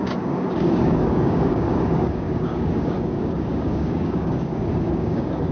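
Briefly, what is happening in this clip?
Steady jet airliner cabin noise heard from a seat beside the wing of an Airbus A320-214 during descent: engine hum and rushing airflow, heaviest in the low range.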